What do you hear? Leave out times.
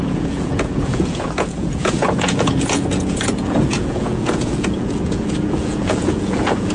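A vehicle's engine running at low revs, its pitch rising and falling as it crawls over a rough forest track. Frequent sharp knocks and scrapes come from the body jolting over the ground and brushing through undergrowth.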